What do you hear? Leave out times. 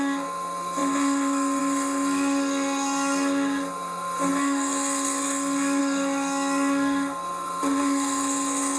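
Mazak Integrex 200 multitasking CNC machine cutting inside the bore of a metal part.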